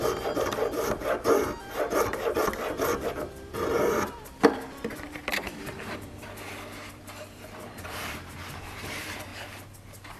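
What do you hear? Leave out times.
Wood rubbing and scraping in spells, with a few sharp taps: a thin wooden planking strip being pressed, slid and worked along its edge against the hull framing during dry fitting.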